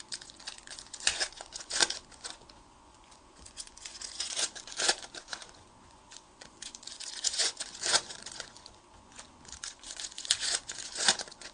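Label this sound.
card wrappers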